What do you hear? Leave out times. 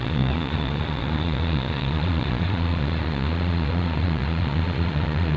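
Small harbour ferry under way: a steady low drone from its propulsion with a haze of rushing water and wind.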